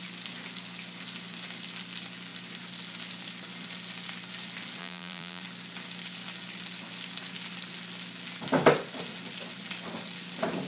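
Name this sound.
frying pan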